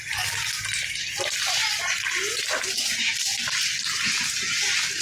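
Duck drinking and dabbling its bill in a bowl of water: a run of small wet splashes and sharp clicks.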